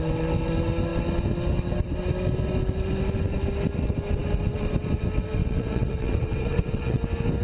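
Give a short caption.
Honda CBR600 F3's inline-four engine running at road speed under heavy wind rush.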